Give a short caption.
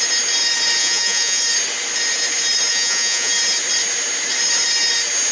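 A high-speed rotary carving tool with a burr, running with a steady whine while it grinds into the wood of a rifle stock.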